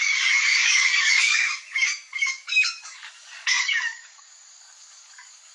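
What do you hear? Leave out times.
Yellow-faced parrots (Alipiopsitta xanthops) calling as a flock.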